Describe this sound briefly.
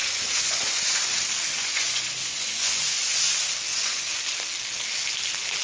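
Wild duck breasts sizzling steadily on a hot steel fire plate, with a few faint clicks as they are turned with wooden tongs.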